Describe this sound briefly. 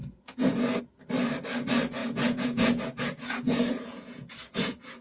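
A scraper drawn across the wooden top of a 1930s radio cabinet, lifting varnish softened by paint stripper.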